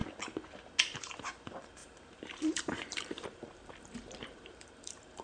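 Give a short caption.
Close-miked eating sounds of a man eating fish pepper soup with his fingers: wet chewing, lip smacks and clicks, with a few louder sucking bursts.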